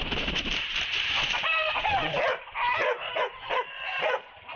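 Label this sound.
dog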